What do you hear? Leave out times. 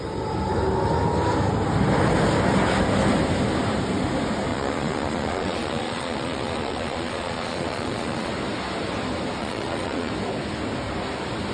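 F/A-18 Super Hornet twin jet engines running at high power on a carrier deck as jets are readied on the catapult and launched.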